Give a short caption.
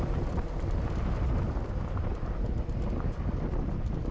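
Wind buffeting the microphone, over the rumble and rattle of a mountain bike rolling fast down a rocky gravel trail.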